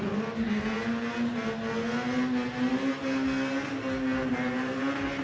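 Drag car doing a burnout: the engine is held at high revs in a steady drone that creeps slowly up in pitch while the tyres spin against the track. The revs drop off near the end.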